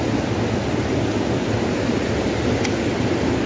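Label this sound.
river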